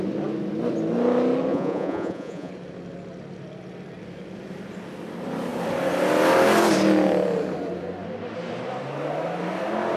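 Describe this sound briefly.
1970 Ford Capri Perana's V8 engine driven hard through a sprint course, its pitch repeatedly rising under acceleration and dropping through gear changes and braking.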